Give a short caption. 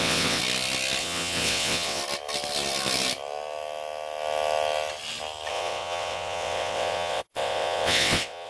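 Small handheld rotary tool with a thin cutoff disc grinding through the steel of a treble fishing hook, throwing sparks.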